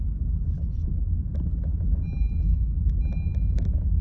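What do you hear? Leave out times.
Steady low rumble of a car on the move, heard from inside the cabin.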